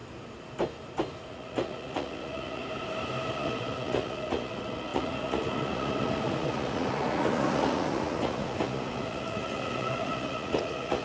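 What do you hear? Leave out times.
Taiwan Railways EMU800 electric multiple unit pulling out of the station. Its wheels click over the rail joints, the clicks coming faster as it gathers speed, over a steady whine.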